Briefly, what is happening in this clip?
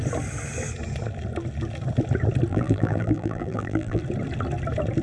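Scuba regulator breathing recorded underwater.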